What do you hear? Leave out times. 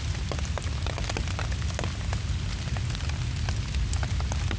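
Rain dripping in woodland.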